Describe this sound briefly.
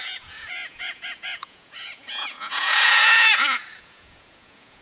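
Blue-and-yellow macaws squawking in repeated bouts, some as quick rattling series.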